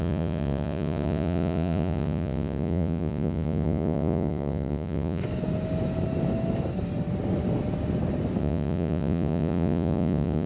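Honda Gold Wing motorcycle riding at road speed: a steady rush of wind on the microphone over engine and tyre noise. A faint whine rises in pitch twice as the bike pulls away.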